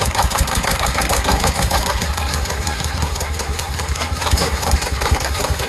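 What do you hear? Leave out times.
Diesel engine of a công nông three-wheeled farm truck running with a fast, even chugging beat.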